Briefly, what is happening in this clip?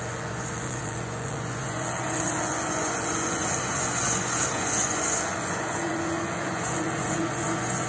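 JCB machine's diesel engine running steadily at work, with a higher tone that swells and fades several times.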